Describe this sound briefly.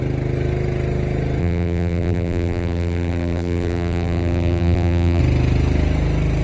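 A motor or engine running steadily with a low hum, its pitch shifting a few times.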